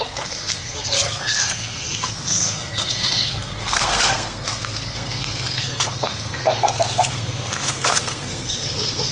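Short bird calls and scattered sharp clicks and knocks over a low steady hum.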